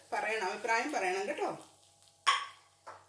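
A voice talking in short phrases, with a brief sharper sound about two seconds in.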